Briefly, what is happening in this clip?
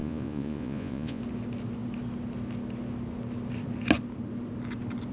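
A steady low mechanical hum with a few sharp knocks.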